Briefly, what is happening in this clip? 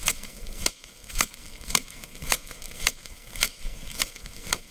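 Fixed-blade bushcraft knife chopping into a beech log.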